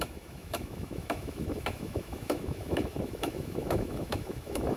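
Bolo machete chopping into a coconut palm trunk, cutting a foothold notch for climbing. Sharp blade strokes land at a steady pace of about two a second, roughly ten in all.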